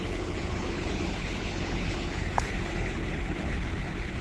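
Steady street ambience: a low hum of city traffic, with a single short tick about two and a half seconds in.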